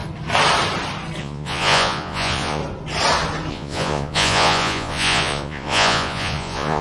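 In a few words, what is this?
concrete screed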